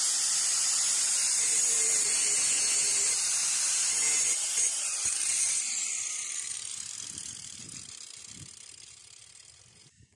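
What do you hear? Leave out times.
Angle grinder grinding metal.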